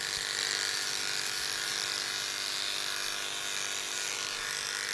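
Electric dog grooming clippers with a 5F blade running with a steady buzz.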